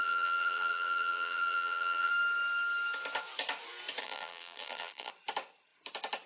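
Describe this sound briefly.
Multi-spindle CNC router carving hardwood, its spindles giving a steady high whine.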